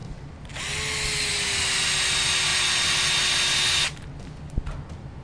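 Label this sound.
power screwdriver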